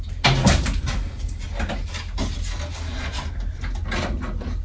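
Handling noise from a VW T3 van's front grille being picked up and brought to the front of the van: light knocks, clicks and scrapes, with a louder knock about half a second in.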